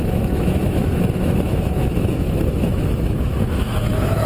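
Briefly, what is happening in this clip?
Locost club racing car's engine running hard at race pace, its note climbing slowly through each gear and dropping back at the shifts, under heavy wind rush in the open cockpit.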